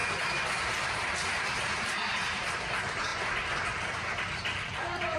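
The last wadaiko drum strokes ring out and die away in a large hall, then a low hush with faint scattered clicks.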